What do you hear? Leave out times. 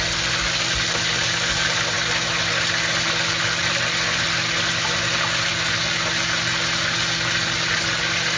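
Blue crabs sizzling in hot oil in a carbon-steel wok: a steady frying hiss, with a few light clicks of a metal spatula as the crabs are turned. A steady low hum runs underneath.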